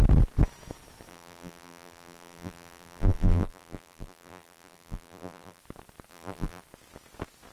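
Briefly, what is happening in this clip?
Run-out of an old 16 mm film's optical soundtrack.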